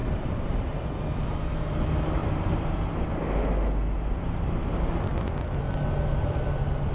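Motorcycle engine running at a steady cruise, heard from on board, with a constant rush of wind and road noise over it.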